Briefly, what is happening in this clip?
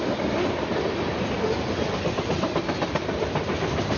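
Freight train of covered hopper cars rolling past at close range, its steel wheels clattering rhythmically over the rail joints.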